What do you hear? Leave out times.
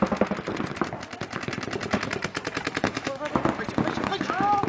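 Paintball markers firing in rapid, near-continuous strings of shots, with voices shouting over the gunfire.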